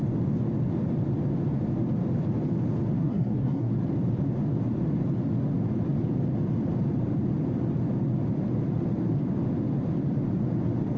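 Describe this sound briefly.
Steady, loud cabin drone inside a Boeing 737-800 in flight, heard from a window seat over the wing: the hum of its CFM56-7B turbofan engines blended with the rush of air along the fuselage.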